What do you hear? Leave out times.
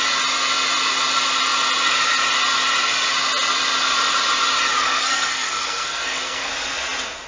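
Handheld heat gun blowing steadily with a constant motor hum.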